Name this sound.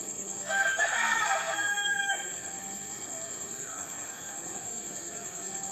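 rooster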